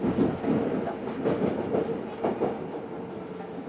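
Berlin U-Bahn subway car running, heard from inside the car: a steady rumble of rail noise with a steady hum through it.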